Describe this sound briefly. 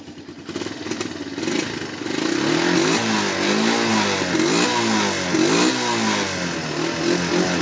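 Honda ATC 125M three-wheeler's single-cylinder four-stroke engine idling.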